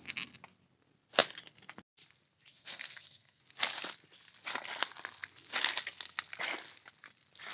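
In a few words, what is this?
footsteps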